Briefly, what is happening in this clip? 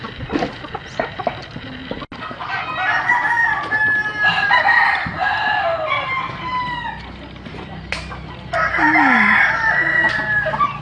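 Roosters crowing again and again, some crows overlapping, with chickens clucking between them.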